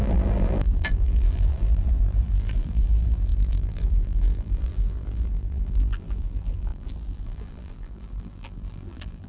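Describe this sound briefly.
A vehicle driving on a gravel road, heard from inside the cab: a steady low rumble of tyres and engine with a few sharp clicks of loose gravel.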